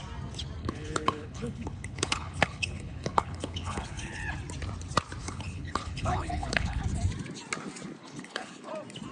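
A pickleball rally: the sharp, irregular pops of paddles hitting the plastic ball, several in quick succession, with voices talking in the background.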